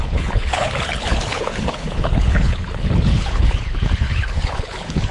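Gusty wind rumbling on the microphone, with choppy bay water lapping underneath.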